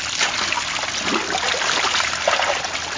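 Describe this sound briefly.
Shallow muddy water trickling and splashing steadily as it runs down a plastic sheet over a mud bank, with many small splashes and patters from the small puti fish washing down with it.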